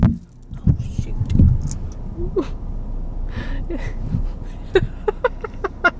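A handheld camera dropped inside a car: a loud knock as it lands, a brief muffled moment, then rubbing and knocking as it is picked up and handled.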